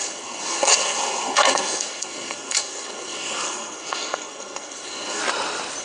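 A few sharp clicks and knocks of tackle being handled in an open plastic tackle box, the loudest a quick double knock about one and a half seconds in, over faint steady hiss.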